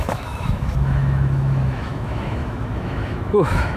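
A runner's breathless "whew", one falling exhale near the end, over a low rumbling background with a few knocks at the start and a steady low hum for about a second in the middle.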